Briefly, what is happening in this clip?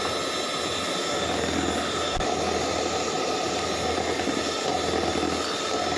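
Electric hand mixer running steadily at speed, its twin beaters whipping cream, powdered sugar and cocoa powder into chocolate whipped cream.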